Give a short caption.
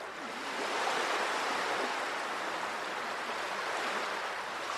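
Small sea waves washing onto the shore.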